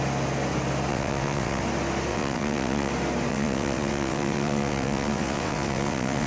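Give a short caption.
Diesel engine of a JCB tracked skid-steer loader running steadily under load as it grades sand with a leveller blade. Its note wavers slightly as it works.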